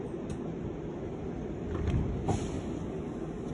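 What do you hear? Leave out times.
New York City Subway 7 train running on the track with a steady rumble.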